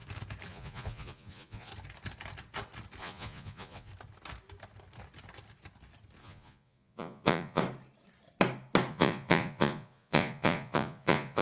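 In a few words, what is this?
keyboard, hammer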